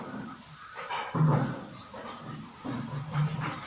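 An animal's voice, most like a dog's: several short, low vocal sounds in a row, the loudest about one and a half seconds in.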